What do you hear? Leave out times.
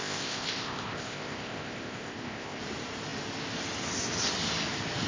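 Airman AX40 mini excavator's diesel engine running steadily, with a steady whine over the engine noise.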